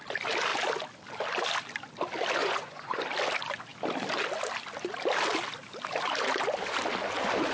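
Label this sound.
water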